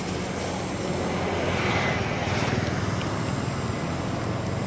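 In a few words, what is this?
engine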